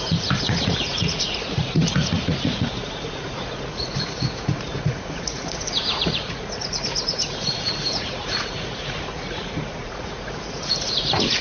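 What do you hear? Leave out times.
Food frying in a pan.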